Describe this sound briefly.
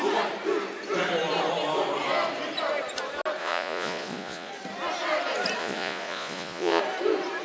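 Basketball game in a gym: the ball dribbling and bouncing on the hardwood court, with players' and crowd voices calling out.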